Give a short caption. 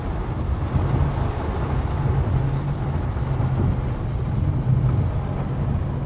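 Inside a car's cabin, a steady low engine hum from the stationary car with rain falling on the roof and windows as an even hiss with faint scattered ticks.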